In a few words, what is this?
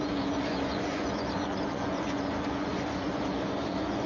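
airport ambience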